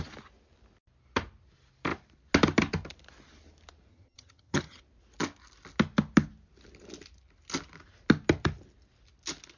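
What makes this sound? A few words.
fidget toy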